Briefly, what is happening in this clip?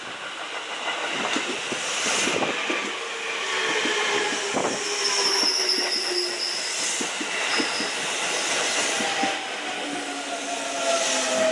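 JR 205 series 5000-subseries electric train passing close as it slows into a station.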